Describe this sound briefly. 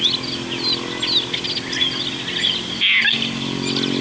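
Wild birds chirping and trilling in the bush, with a few louder calls standing out. Under them runs a low, drawn-out rumbling hum that comes and goes.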